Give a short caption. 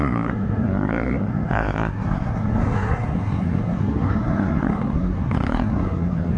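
Honda CBR500R's parallel-twin engine running steadily under way, with a dense low rush of noise.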